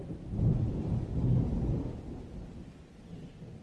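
Rolling thunder: a low rumble that surges twice in the first two seconds, then fades away.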